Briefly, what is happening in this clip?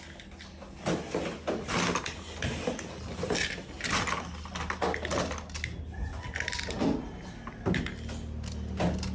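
Plastic Lego bricks being handled and knocked together.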